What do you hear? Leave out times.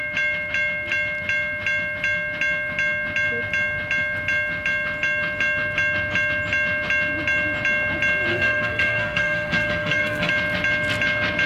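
Victorian Railways R class 4-6-4 steam locomotive working hard towards the listener.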